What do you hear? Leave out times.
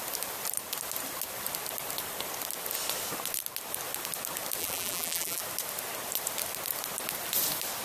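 Wood campfire crackling.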